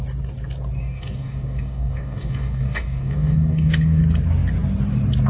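A cat chewing wet seafood cat food: irregular small wet clicks and smacks. Under them runs a low steady hum that grows louder about halfway through.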